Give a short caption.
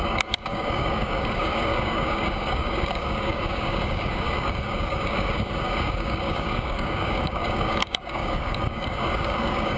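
Steady wind rushing over the microphone of a handlebar-mounted camera on a road bike riding at speed, with a few brief dips.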